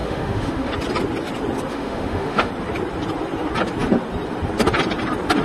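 Small metal construction-kit parts and plastic wheels clicking and clinking irregularly against each other and the tabletop as a toy car is put together, the sharpest knock a little past the middle. Under it runs a steady background hiss.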